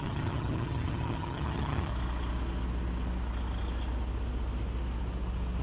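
Semi truck's diesel engine running steadily at low revs while the tractor is backed under a trailer, a constant low hum with no change in pitch.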